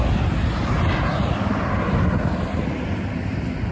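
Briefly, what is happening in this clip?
Street traffic: several vehicles pass close by one after another, each swelling and fading, over a steady background rumble.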